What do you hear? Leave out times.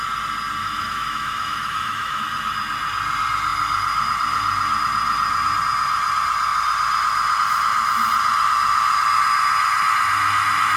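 Model diesel locomotive running on its track: a steady electric-motor whine with a fine, rapid rattle from the wheels and gears.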